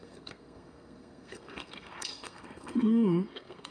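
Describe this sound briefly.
A person biting into and chewing sauce-dipped lobster tail meat.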